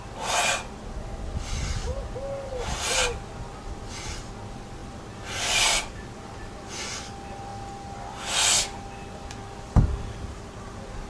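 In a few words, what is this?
breathing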